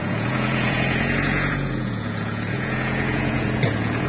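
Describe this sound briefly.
Dump truck engine running with the tipper bed raised.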